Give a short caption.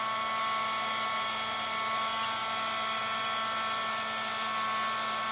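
Handheld craft heat gun running steadily, its fan motor giving a constant whine with a rushing of hot air. The heat is softening cardstock petals so they curl without creasing.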